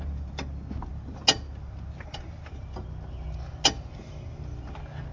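Metal tools and car parts clinking and tapping as they are handled: scattered light clicks, with a few sharper knocks about a second in, around three and a half seconds in and near the end, over a steady low hum.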